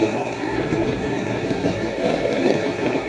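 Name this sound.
dirt bike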